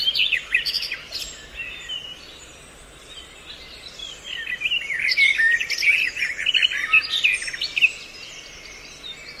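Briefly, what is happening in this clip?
Birds chirping and singing: rapid high twittering in bouts.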